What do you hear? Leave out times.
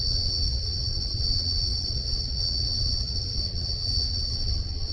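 Night insects chirring steadily in one continuous high-pitched drone that swells slightly now and then, over a low steady rumble.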